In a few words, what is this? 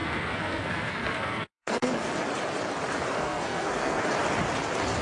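rain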